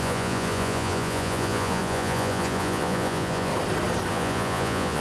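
Lottery draw machine's air blower running, a steady rush of air with a constant low hum, mixing the numbered balls in its clear chambers.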